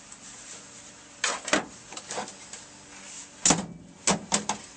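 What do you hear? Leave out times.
Short, sharp metallic bursts and knocks from a sheet-steel patch panel being handled and fitted against the body panels.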